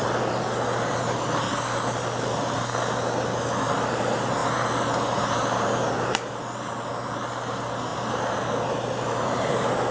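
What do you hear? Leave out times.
Oxy-acetylene torch flame hissing steadily as it heats a steel body panel, over a low steady hum.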